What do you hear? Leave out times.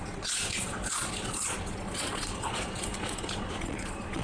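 Close-up eating sounds: chewing and wet mixing of rice and dal by hand on a plate.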